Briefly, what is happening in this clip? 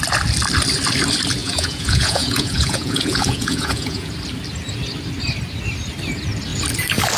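Dogs wading through shallow floodwater, with soft scattered splashing and sloshing.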